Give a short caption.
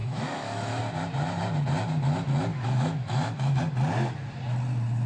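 Monster truck engine revving hard over and over, its pitch sweeping up and down in quick surges as the truck drives and spins.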